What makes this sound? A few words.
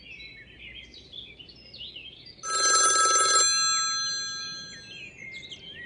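ringing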